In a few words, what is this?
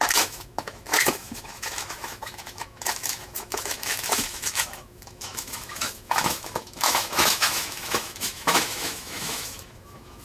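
card pack wrapper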